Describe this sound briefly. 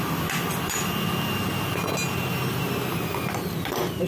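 Occasional sharp metallic clicks and clinks of hand tools on a motorcycle engine being taken apart, over a steady background engine hum whose pitch rises and falls a few times.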